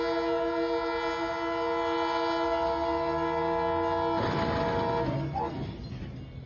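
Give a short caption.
Locomotive air horn sounding one long continuous blast of several notes together.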